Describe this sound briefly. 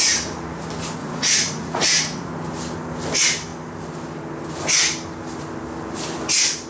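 A martial artist's sharp hissing exhalations, one short burst with each block and punch, about nine in all at an uneven pace, over a faint steady hum.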